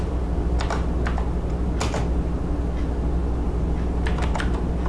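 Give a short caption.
Computer keyboard keys clicking as code is typed: a scattered, irregular run of keystrokes over a steady low hum.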